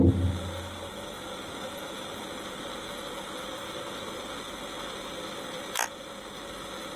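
A heavy thump on the wooden stage with a short low ring, then a steady low hum with one sharp click about six seconds in.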